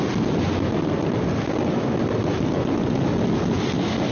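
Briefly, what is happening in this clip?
Fireworks going off in a dense, continuous barrage, the overlapping bursts and crackling merging into a steady loud rumble.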